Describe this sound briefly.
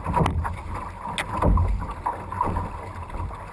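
A paddled canoe crossing choppy water: gusty wind rumbling on the microphone, water rushing and slapping along the hull, and occasional sharp knocks scattered through.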